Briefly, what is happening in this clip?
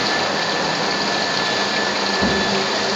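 Dry-cleaning machine running: a steady rushing hiss of solvent moving in the drum, with a thin steady whine over it.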